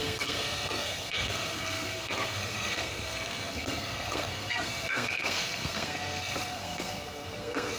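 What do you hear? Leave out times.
Sliced onions and tomatoes sizzling in ghee in a metal pot, stirred with a slotted metal spatula that scrapes and clicks against the pan at irregular moments over a steady frying hiss.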